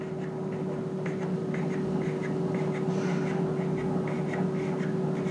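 Kitchen knife drawn slowly along a rope of bread dough, splitting it lengthwise, with faint light ticks as the blade moves against the worktop. A steady hum runs underneath.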